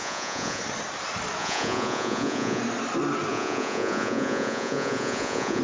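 Several 2wd stock-class radio-controlled electric buggies racing on an indoor carpet track: a steady rush of motor and tyre noise, with a wavering motor whine coming in about one and a half seconds in, echoing in a large metal shed.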